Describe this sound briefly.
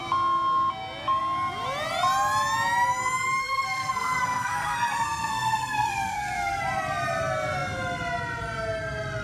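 Several fire truck sirens wailing at once, their pitches rising and falling out of step with each other, over the low running of the trucks' engines.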